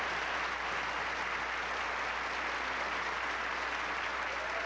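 Large audience applauding steadily, a sustained welcoming ovation for a performer who has just been introduced.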